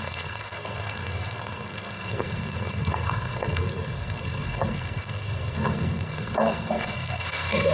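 Chicken strips sizzling gently in oil in a nonstick pan, with a wooden spatula knocking and scraping against the pan as it stirs. The knocks come more often in the second half.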